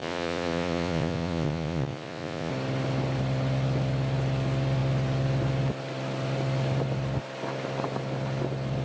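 Small boat outboard motor running at a steady pace, an even engine hum with rushing noise over it; the sound breaks off suddenly near the end.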